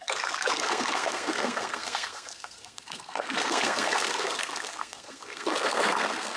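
Water swishing and splashing in three surges, each about two seconds long.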